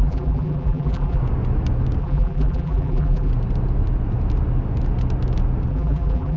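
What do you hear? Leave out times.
Steady low drone of a car's engine and tyres heard from inside the cabin while driving, with scattered small sharp ticks.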